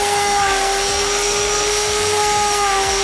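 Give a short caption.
Electric plunge router running flat out with a straight bit cutting a mortise slot in wood.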